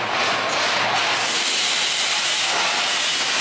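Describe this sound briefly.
Steam hissing steadily and loudly as hot, freshly galvanized steel guardrail beams are quenched in a water cooling tank, over a low mechanical rumble from the line.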